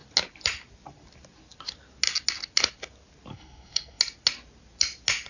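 Small metal clicks and ticks, irregular and in short clusters, from a Phillips screwdriver working the small screws of a cordless hair trimmer's blade mount while a Wahl T-wide blade is fastened on.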